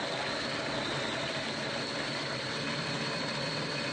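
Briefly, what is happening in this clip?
Small countertop food processor running flat out, grinding old muffins into breadcrumbs: a steady motor whine over the rush of crumbs churning in the bowl, the whine's pitch creeping slightly higher.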